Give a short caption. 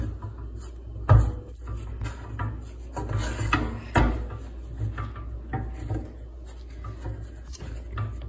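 Wooden spoon scraping and knocking in a saucepan as a thick, stiff ball of homemade playdough is stirred and pressed together, with irregular knocks.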